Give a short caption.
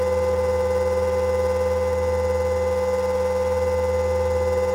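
Battery-electric RC helicopter's motor and rotor heard from onboard: a steady whine with a low, wavering rotor hum under it, the pitch holding constant.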